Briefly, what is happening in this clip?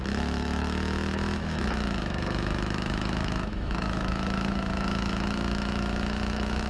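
Morgan Super Aero three-wheeler's V-twin engine running hard under race load, recorded on board.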